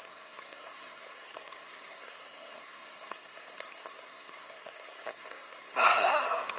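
Rain falling on a lake's surface: a steady soft hiss dotted with scattered raindrop ticks. A short, louder rush of noise breaks in about five and a half seconds in, lasting under a second.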